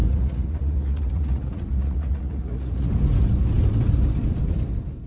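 Camper van on the move: a steady, loud low rumble of engine and road noise, which cuts off suddenly near the end.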